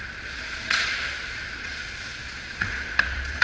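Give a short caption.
Ice hockey play: skates scraping and carving on the ice, with a few sharp clacks of sticks and puck and faint distant voices of players.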